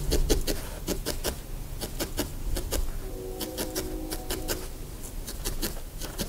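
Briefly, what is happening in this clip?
A barbed felting needle stabbing repeatedly into wool, felting a tuft onto a needle-felted bear's head.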